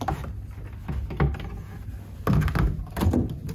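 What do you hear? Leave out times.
Minibar cabinet and fridge door opened by hand: a few light knocks and clicks.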